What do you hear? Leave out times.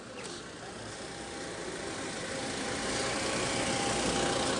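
A car's engine and tyres running close by, growing louder as the car comes up the street and draws alongside.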